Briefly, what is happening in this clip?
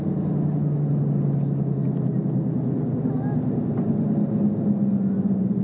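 Airliner cabin noise during the landing rollout: steady engine and airflow noise with several drifting engine tones as the aircraft slows on the runway.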